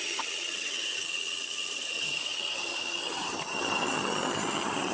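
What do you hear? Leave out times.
Small coal-fired garden-gauge steam locomotive being raised to steam: a steady hiss with a thin, high whine that wavers slightly in pitch.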